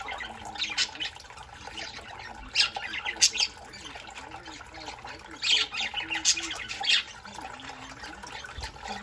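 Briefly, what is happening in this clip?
A flock of budgerigars calling: irregular clusters of short, sharp squawks and chirps over a steady background of chatter.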